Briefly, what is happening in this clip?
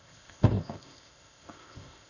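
Irregular thumps and knocks of hands pressing and shaping dough on the hull of an upturned canoe, with a few sharper taps among them.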